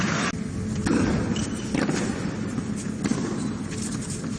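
Tennis rally on a hard court: racquets strike the ball about once a second over a steady arena background.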